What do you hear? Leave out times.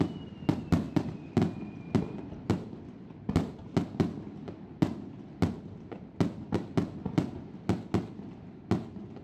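Fireworks display: aerial shells bursting one after another, many sharp bangs with booming echoes.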